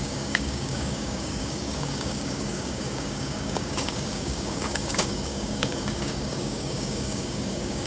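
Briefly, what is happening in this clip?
Steady outdoor ambience with a few light clicks and knocks as power cables are plugged into a power strip and a computer monitor is handled.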